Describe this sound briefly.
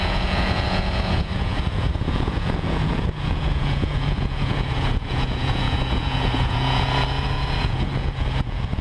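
Sport motorcycle engine under way.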